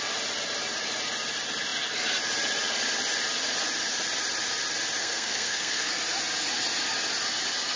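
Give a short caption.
Band sawmill sawing a teak log: a steady hissing whine from the blade.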